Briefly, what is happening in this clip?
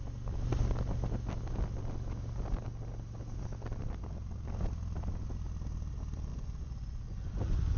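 Motorcycle engine running under way, with wind buffeting the microphone.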